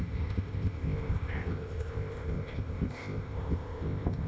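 Engine running steadily: a low rumble with a steady hum underneath.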